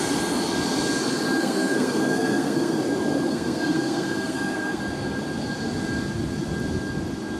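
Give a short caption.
Boeing 737-200's Pratt & Whitney JT8D low-bypass turbofan engines at takeoff power as the jet rolls and lifts off.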